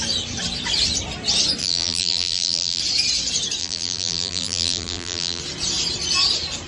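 Many small caged birds chirping and twittering at once, a dense, unbroken chorus of high short calls.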